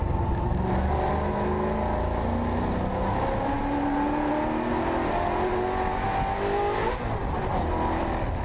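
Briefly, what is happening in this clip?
Ford Racing Aluminator XS V8, a Coyote-based engine, heard from inside a Mustang race car's cockpit, running at high revs under hard acceleration. Its pitch climbs again and again between gear changes and lifts.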